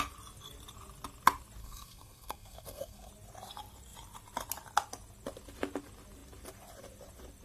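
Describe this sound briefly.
Fingertips and nails tapping on small unglazed clay diyas (earthen lamp bowls).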